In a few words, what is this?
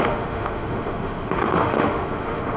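fireworks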